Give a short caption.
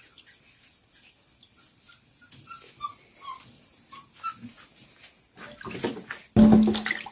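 Water splashing as sweet potatoes are scrubbed by hand in a basin.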